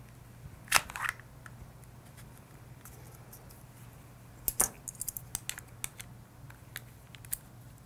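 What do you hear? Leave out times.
Scattered small clicks and taps of a Glock 19 pistol and a small rail-mounted training sensor being handled and fitted together.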